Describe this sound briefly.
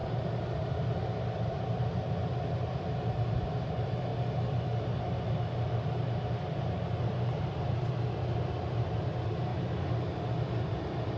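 A steady low mechanical hum with a fainter higher tone held over it, unchanging and without breaks.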